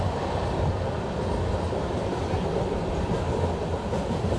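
Humsafar Special passenger train running along the track, heard from on board: a steady rumble of wheels on rail with clickety-clack from the rail joints.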